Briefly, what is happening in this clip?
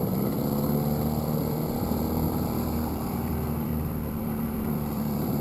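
Small tiller-steered outboard motor pushing a jon boat, running steadily.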